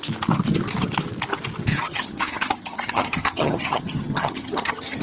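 Horses' hooves clip-clopping at a walk on a stony dirt trail: irregular, closely spaced clicks and knocks.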